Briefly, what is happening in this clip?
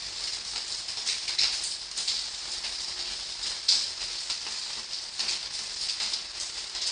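Rain falling, with many irregular drops tapping sharply on a hard surface over a steady hiss.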